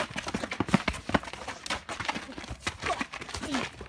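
Scuffle of a fist fight on pavement: feet stepping and scuffing and irregular slaps and thuds of blows and grappling bodies, as one fighter is taken to the ground. There are a few short grunts or cries near the end.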